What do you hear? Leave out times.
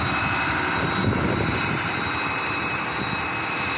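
Ford F650 rollback truck's engine idling steadily.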